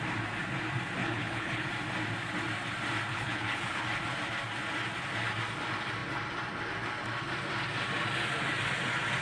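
Moldovanka rail-mounted stone-cutting machine running steadily, a loud, even mechanical drone with a broad grinding hiss, growing slightly louder near the end.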